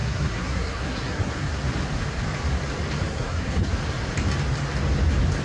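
Hurricane rain falling heavily as a steady hiss, with gusts of wind rumbling on the microphone and a few faint ticks in the second half.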